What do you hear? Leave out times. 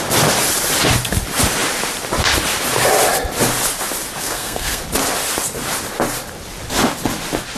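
The shell fabric of a Rab Ascent 900 down sleeping bag rustling and swishing as it is unrolled and smoothed flat across a wooden table by hand, with scattered crinkles and a few sharper rustles.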